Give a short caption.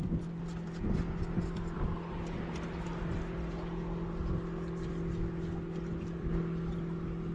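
Boat engine running at a steady pitch while under way, with irregular knocks and splashes of the hull on choppy water.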